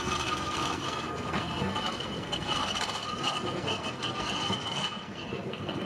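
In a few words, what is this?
steam traction engine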